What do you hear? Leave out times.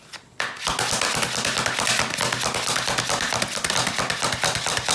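Tarot deck being shuffled by hand.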